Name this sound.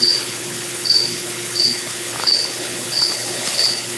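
cricket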